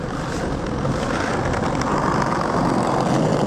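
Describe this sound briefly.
Open-air city square ambience.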